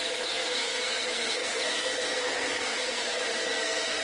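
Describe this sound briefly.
Ridgid R8604B 18-volt cordless compact band saw, with a brushed motor, running steadily as its blade cuts down through thick metal stock.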